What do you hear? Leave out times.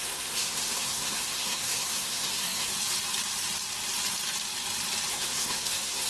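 Thick slabs of pork belly sizzling in a nonstick frying pan, the sizzle growing stronger as the fat heats, with scattered small crackles.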